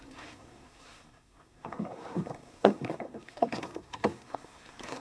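Canoe and packs being handled: a run of irregular knocks, thumps and rustles beginning about two seconds in, with one sharp knock a little later the loudest.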